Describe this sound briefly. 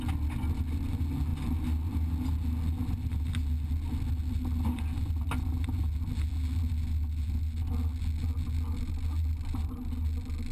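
Car driven along a dirt track, heard through a camera mounted on its bonnet.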